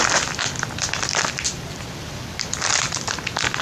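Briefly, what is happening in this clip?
Crackers being crushed inside their plastic wrapper by hand, crinkling and crunching in three long spells, the last the loudest.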